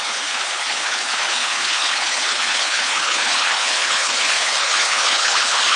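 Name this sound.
model train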